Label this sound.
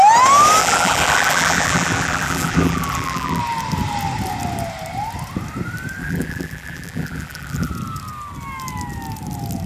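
ambulance siren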